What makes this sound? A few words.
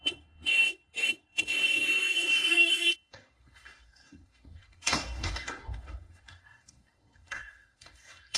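car horn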